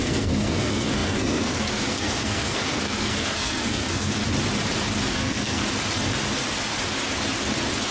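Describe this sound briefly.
Steady rain falling and pattering on surfaces.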